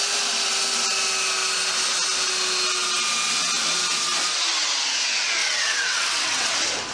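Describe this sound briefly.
Electric belt sander running against epoxy fairing compound on a plywood hull side.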